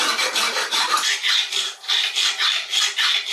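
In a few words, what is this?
hacksaw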